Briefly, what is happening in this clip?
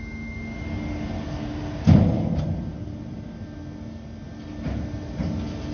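Landing gear of an Antonov An-124-100 being cycled on jacks.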